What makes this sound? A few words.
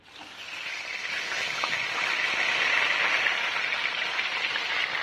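frying food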